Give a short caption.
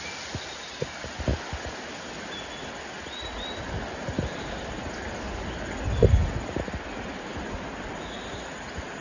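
Steady high-pitched drone of insects.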